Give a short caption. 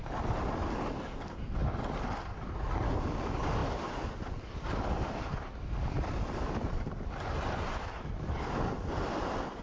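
Skis hissing over snow with wind buffeting the camera microphone during a ski run.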